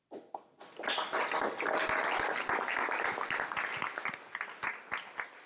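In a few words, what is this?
applause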